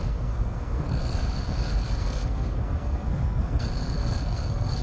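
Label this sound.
fishing reel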